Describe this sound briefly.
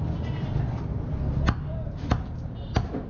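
Heavy butcher's knife chopping goat meat on a round wooden block: several sharp, irregularly spaced chops over a steady low background hum.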